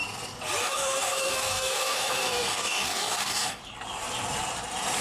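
Electric gear motors of an RC-converted Bruder D11 toy bulldozer whining as it drives. A strong burst of about three seconds starts just under a second in, then it runs more quietly, with a brief surge near the end.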